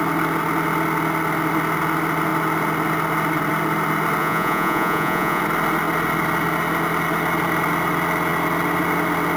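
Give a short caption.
AKT TT 250 Adventour motorcycle engine running while riding.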